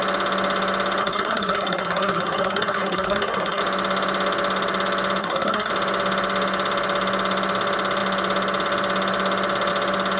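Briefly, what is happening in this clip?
A steady machine hum made of several fixed tones over a low hiss, with no change in pitch or level.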